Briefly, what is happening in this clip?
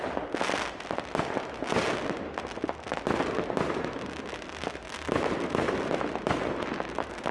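Fireworks, aerial rockets and firecrackers, going off in a dense, near-continuous barrage of overlapping bangs.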